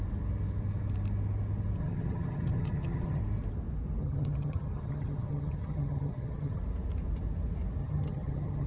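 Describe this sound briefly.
Inside the cab of a 2004 Land Rover Defender 90 TD5 on the move: the 2.5-litre five-cylinder turbodiesel runs steadily under way over road and tyre noise.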